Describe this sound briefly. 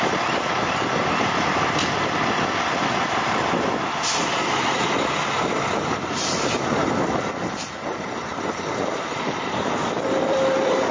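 Fire trucks' diesel engines running as they pull out of the station.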